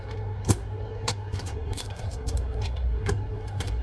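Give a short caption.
Small irregular clicks and scrapes of a plastic pry tool and fingers against a smartphone's battery and metal frame, as the battery's adhesive pull tab is worked loose. They sound over a steady low hum.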